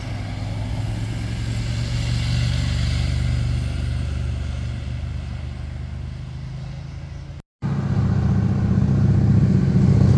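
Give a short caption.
Motorcycle engines passing through a hairpin bend one after another, the engine note rising and falling as each rider slows for the corner and accelerates out.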